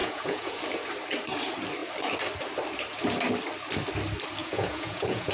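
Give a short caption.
Hot oil sizzling as fried vadai are lifted out, with irregular light clinks and knocks of a metal spoon against the frying pan.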